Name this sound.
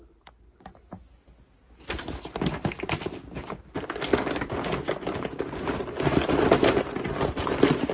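paper mailer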